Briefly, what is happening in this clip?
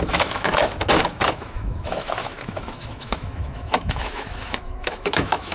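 A run of clatters, knocks and scrapes as load-securing gear is handled: hard plastic ratchet-strap corner protectors knocking together as they are stacked into a crate, and metal and wood knocking on the trailer's aluminium chequer-plate floor.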